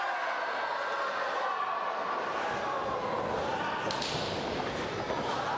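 Pro wrestling in the ring: bodies and strikes landing with thuds and slaps, the sharpest about three and a half seconds in, over a crowd shouting and calling out.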